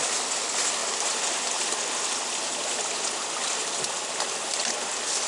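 Steady, even rushing hiss of open-water ambience, with a couple of faint knocks near the end.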